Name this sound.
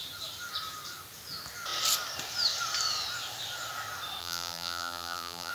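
cow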